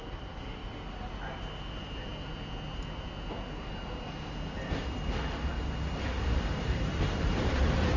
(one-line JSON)
{"title": "Bd Pierre Semard, Toulouse, France - a train leaves another arrives", "date": "2022-02-26 12:00:00", "description": "a train leaves another arrives\nCaptation : ZOOM H6", "latitude": "43.61", "longitude": "1.45", "altitude": "147", "timezone": "Europe/Paris"}